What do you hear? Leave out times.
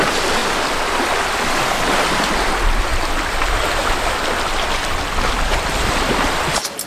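Shoreline ambience: a steady rush of sea washing on the beach and wind, with a low rumble of wind on the microphone.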